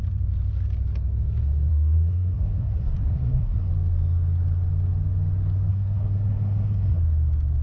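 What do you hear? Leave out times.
Ford van's engine and drivetrain running under way, heard from inside the cab as a steady low drone mixed with road rumble that shifts in pitch a few times.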